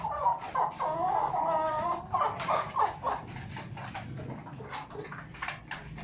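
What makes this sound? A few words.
chicken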